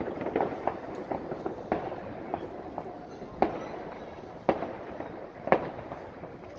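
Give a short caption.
Distant fireworks going off across the city: a steady scatter of pops and crackles.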